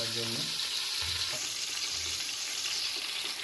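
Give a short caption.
Masala-marinated rohu fish steaks sizzling steadily as they shallow-fry in hot oil in a pan, a piece having just gone in.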